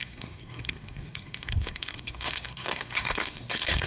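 Small clear plastic zip bag crinkling as it is handled, a string of irregular crackles that grows busier in the last two seconds.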